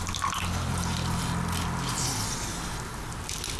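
A lime being squeezed over food: wet squelching and dripping juice, with a cluster of sharp clicks about half a second in and again near the end.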